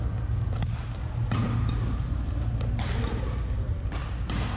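Badminton racquets striking the shuttlecock in a doubles rally, a sharp crack about once a second, echoing in a large sports hall over a steady low hum.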